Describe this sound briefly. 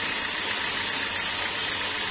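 Homemade band sawmill running, its band-saw blade cutting lengthwise through a jackfruit log: a steady, unbroken sawing noise with the machine's motor running.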